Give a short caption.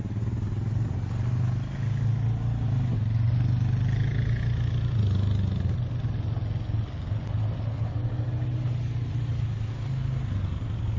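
All-terrain vehicle (quad bike) engine running at low speed, a steady low drone that rises and falls slightly in pitch.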